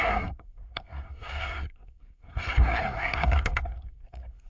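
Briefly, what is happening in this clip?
Underwater sound around a spearfishing diver: a few clicks and knocks.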